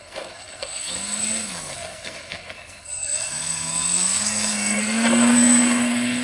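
Electric motor and propeller of a Multiplex PC-6 Porter model plane revving on grass: a short blip of throttle about a second in, then a whine that climbs in pitch from about three and a half seconds in and is loudest as the plane rolls close past.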